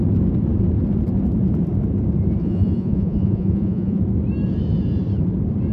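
An airliner's jet engines at takeoff power, heard from inside the cabin during the takeoff roll: a loud, steady rumble with a constant low hum. Two brief high-pitched cries sound over it, about two and four seconds in.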